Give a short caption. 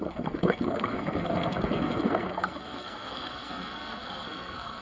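Scuba diver breathing through a regulator.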